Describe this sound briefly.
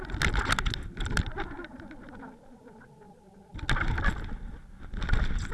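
Underwater camera knocked about by a mirror carp thrashing against it as it takes the bait, heard underwater.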